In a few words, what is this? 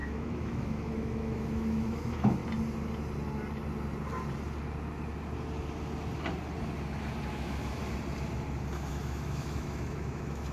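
excavator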